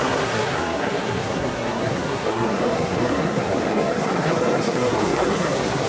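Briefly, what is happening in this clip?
Ocean surf washing and breaking against a rocky shore.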